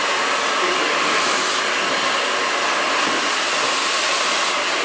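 Handheld hair dryer running steadily, blowing air close against the hair.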